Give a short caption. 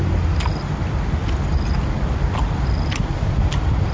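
A person chewing a mouthful of raw beef, with scattered wet mouth clicks, over a low background rumble.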